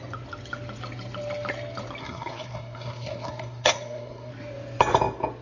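White wine poured from a bottle into a stemmed wine glass, splashing and gurgling with a faint tone that rises slightly as the glass fills. A sharp clink comes about four seconds in, and a louder knock about a second later.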